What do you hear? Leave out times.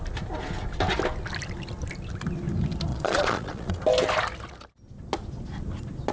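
A cleaver chopping into the husk of a green coconut.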